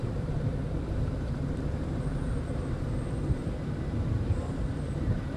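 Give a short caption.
City street ambience: road traffic running steadily with a low rumble.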